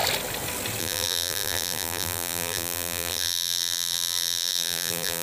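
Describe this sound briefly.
Fishing reel working against a hooked fish.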